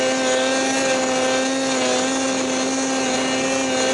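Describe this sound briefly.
Snowmobile engine running hard at steady high revs while riding through powder.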